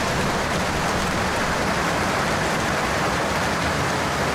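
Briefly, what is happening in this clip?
Steady rain, an even hiss of falling drops.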